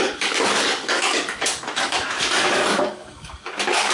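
Plastic blister packaging of an action figure crinkling and crackling as it is pulled and torn open by hand, with a brief lull about three seconds in.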